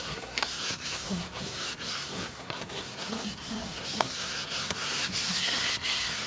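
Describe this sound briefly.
Repeated rubbing and scrubbing strokes on a surface, from hand detailing work, over a steady hiss.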